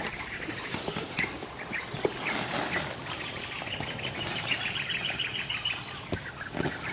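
A steady high-pitched insect drone, with a rapid run of chirps for a few seconds in the middle. Light rustling of leaves and undergrowth as plants are pulled by hand.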